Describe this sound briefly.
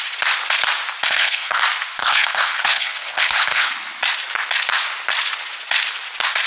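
Consumer fireworks.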